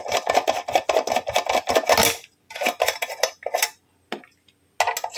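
Small screwdriver backing the screws out of a PCM Tuner's aluminium case: quick metallic clicks and scrapes in short runs, with a pause about four seconds in.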